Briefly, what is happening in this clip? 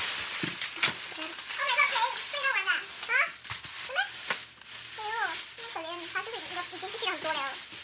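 Thin plastic grocery bags rustling and crinkling as items are pulled out of them, with a few sharp crackles. A voice talks quietly over it in short stretches.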